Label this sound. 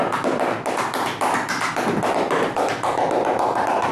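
massage patting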